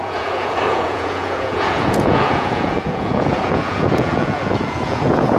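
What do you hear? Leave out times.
Steel roller coaster train climbing and cresting its steep cable lift hill, a steady rumbling noise of the cars on the track, with wind on the microphone.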